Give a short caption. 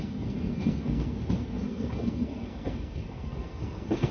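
A Humsafar Express passenger coach running, heard from on board. There is a continuous low rumble, with the wheels clicking sharply and irregularly over the rail joints as the train approaches the station.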